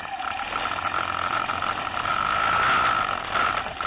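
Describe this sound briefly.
Motorcycle engine pulling under load up a steep trail, loud and close.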